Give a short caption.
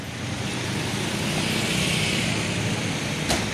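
Street traffic noise.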